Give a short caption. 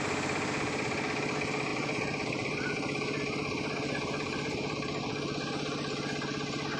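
Steady rushing noise of fast-flowing floodwater, with a steady engine hum underneath.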